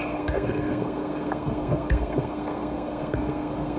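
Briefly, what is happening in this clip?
Metal fork clinking and scraping on a ceramic plate.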